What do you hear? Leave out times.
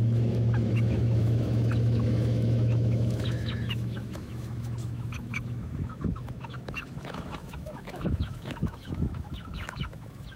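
A flock of geese flying over, honking.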